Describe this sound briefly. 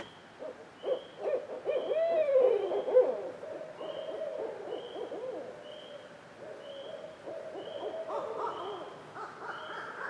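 Several barred owls calling over one another in a caterwauling chorus: a tangle of overlapping hoots and wild, swooping cackles.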